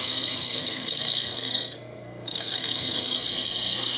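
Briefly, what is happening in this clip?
Bench grinder with a 100-grit aluminum oxide wheel grinding the steel bevel of an adze: the motor hums.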